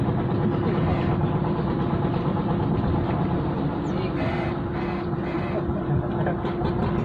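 Boat engine running steadily: a low rumble with a constant hum, no change in speed.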